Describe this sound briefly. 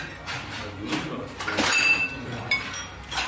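Metal chopsticks and spoon clinking against ceramic side-dish bowls and plates during a meal: a scattered series of sharp clinks, some with a brief ring.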